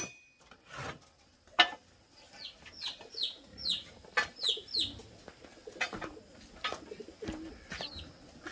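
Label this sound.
machete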